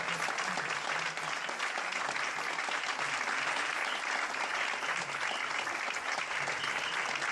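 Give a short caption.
Seated audience applauding: many hands clapping at once, steady throughout.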